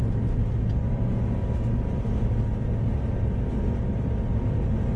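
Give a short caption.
Sling 4's turbocharged Rotax 914 four-cylinder engine and propeller coming up to takeoff power.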